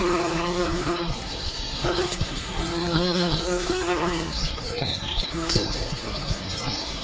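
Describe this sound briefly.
Bees buzzing.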